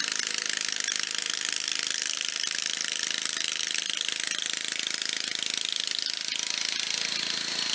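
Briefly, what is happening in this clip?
Late-1960s Snapper rear-engine riding mower running under load while cutting grass, its Briggs & Stratton engine overlaid by a loud, hard rattle that the owner puts down to the mower deck, or maybe the muffler.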